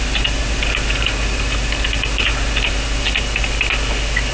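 Computer keyboard typing: an uneven run of keystroke clicks that stops about three and a half seconds in, over a steady low hum.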